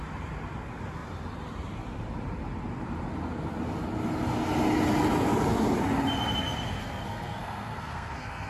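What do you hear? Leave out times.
Road traffic passing.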